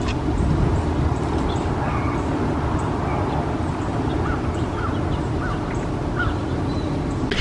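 Wind buffeting the microphone as a steady low rumble, with faint, scattered bird chirps over it.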